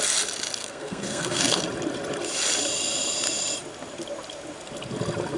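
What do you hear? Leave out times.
A diver breathing through a scuba regulator underwater.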